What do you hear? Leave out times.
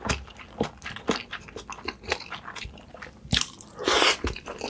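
Close-miked chewing of a mouthful of black bean noodles (jjapaghetti), full of wet mouth clicks and smacks.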